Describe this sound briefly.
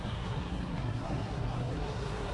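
Motorcycle engine running steadily while riding, mixed with road and wind noise on the rider's camera microphone.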